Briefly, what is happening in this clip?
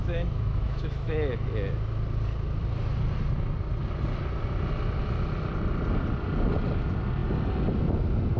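Small motor scooter engine running steadily while riding, with wind and road noise on the microphone.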